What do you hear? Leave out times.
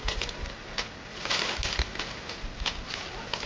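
Dry leaves and twigs rustling and crunching as they are handled and laid as kindling for a fire, in irregular bursts with a few sharp snaps or clicks.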